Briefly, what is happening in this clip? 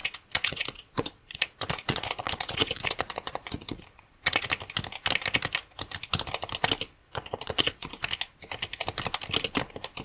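Fast, continuous typing on a Happy Hacking Keyboard (HHKB).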